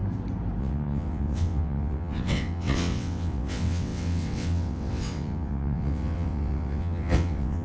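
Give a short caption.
Cardboard product box being unboxed by hand. Fingernails pick at the seal, the lid is lifted and a wrapped inner pack is pulled out, giving scattered clicks, taps and scrapes of cardboard and wrapping over a steady low hum.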